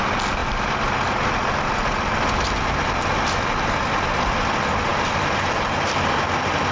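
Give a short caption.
Mack MP7 diesel engine of a water truck running steadily while it drives the PTO water pump.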